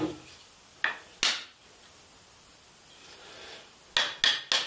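A small hammer tapping a wooden hand plane to adjust its blade. There is a soft knock at the start, two sharp taps about a second in, and three quick taps near the end.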